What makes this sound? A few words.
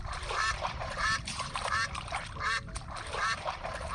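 goat; waterfowl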